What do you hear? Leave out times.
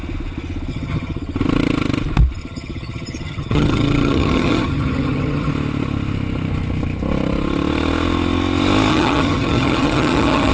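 Kawasaki KFX400 quad's single-cylinder four-stroke engine heard on board under way, its pitch rising and dropping as the rider accelerates and shifts through the gears, with a few sharp knocks along the way.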